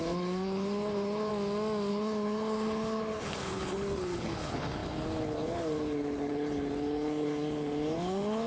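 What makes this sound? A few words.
race car engine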